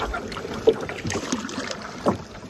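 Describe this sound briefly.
Canoe paddles pulling through thick lily pads: irregular swishing, splashy strokes with occasional sharp knocks.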